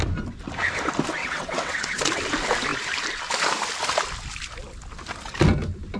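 A hooked bass thrashing and splashing at the water's surface beside a kayak, with a thump near the end.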